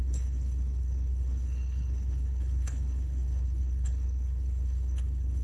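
A steady low electrical hum, with a few faint, sparse clicks as a drinking glass is picked up and tilted on a stone counter.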